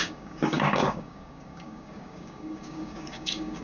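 A knife cutting a piece from a ripe tomato and the fruit being handled and tasted: two short scrapes and knocks in the first second, then quiet with a few faint clicks near the end over a faint steady hum.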